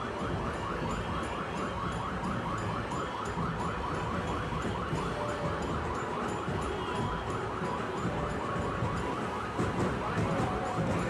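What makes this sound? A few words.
siren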